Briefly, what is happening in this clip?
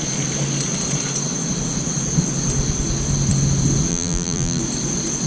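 Chorus of night insects trilling steadily at a high pitch, with a few faint light clicks scattered through it.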